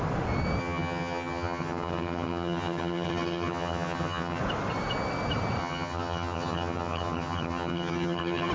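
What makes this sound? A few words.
bird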